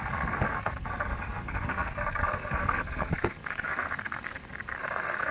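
A steady low rumble of wind and handling on the microphone. Over it come faint, continuous chirping and chatter of small aviary birds, with a few small clicks.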